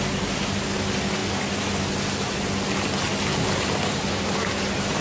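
Running water: a steady, even rush of water, with a faint steady low hum under it.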